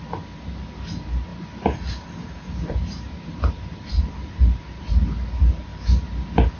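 Apple Pencil tip tapping and stroking on an iPad Pro's glass screen: irregular light clicks, with a run of dull low thumps from the hand on the tablet in the second half.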